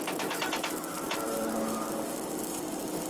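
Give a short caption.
Stick arc welding on a broken steel gear's teeth.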